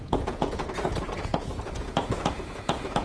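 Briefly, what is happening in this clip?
Chalk tapping and scratching on a blackboard as a formula is written.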